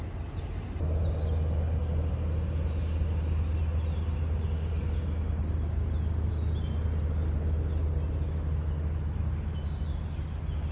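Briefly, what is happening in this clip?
Outdoor ambience.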